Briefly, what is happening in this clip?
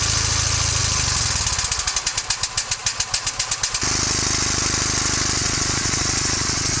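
Homemade steam motorcycle's steam engine running fast, belted to a generator that is lighting a bank of lamps, its exhaust beats coming too quickly to count.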